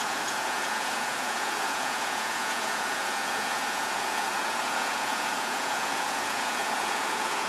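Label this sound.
tractor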